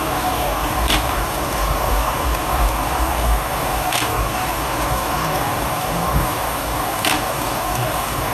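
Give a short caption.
A few sharp, separate clicks from an Akai S2000 sampler's front-panel controls as the program name is shortened character by character, over a faint steady hum.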